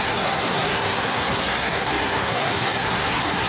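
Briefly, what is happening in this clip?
Rain and hail falling steadily.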